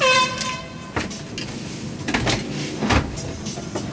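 A short horn blast, about a second long with a brief dip in pitch as it starts, followed by a few faint knocks and thumps.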